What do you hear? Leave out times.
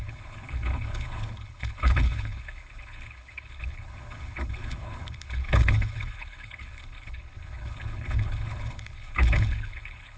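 Single scull being rowed at a steady, easy rate.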